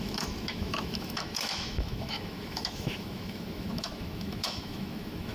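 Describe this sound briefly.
Scattered light plastic clicks and taps as the pickup roller is worked loose and pulled off its shaft inside an HP LaserJet P2055 printer.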